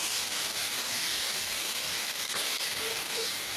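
Steady sizzling hiss from a pan of risotto on a ceramic hob, with a few light clicks and scrapes about two and a half seconds in as chanterelles are spooned into it.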